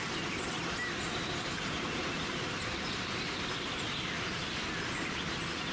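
Steady outdoor background noise with a few faint, brief bird chirps.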